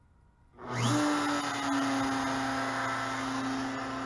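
Compact router serving as the spindle of an OpenBuilds LEAD 1010 CNC, switching on about a second in, spinning up quickly and then running at a steady high speed.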